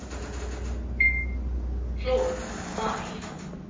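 Schindler 3300 machine-room-less traction elevator: a low hum in the cab stops a little over two seconds in, with a single short high beep about a second in, then a stretch of louder noise.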